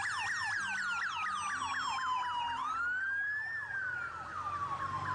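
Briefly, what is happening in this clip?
Police motorcycle sirens sounding together.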